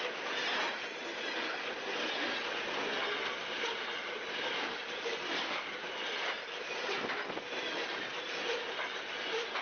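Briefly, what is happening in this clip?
Loaded covered hopper cars of a heavy freight train rolling past at track speed: a steady din of steel wheels on rail, with rhythmic clickety-clack over the rail joints and a steady wheel squeal.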